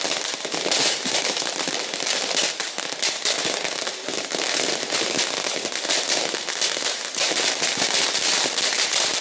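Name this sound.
firecrackers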